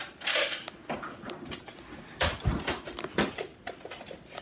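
Scattered soft clicks and knocks with two quiet puffs, about half a second and two and a half seconds in: Nerf foam-dart blasters being handled and fired, along with the camera being moved about.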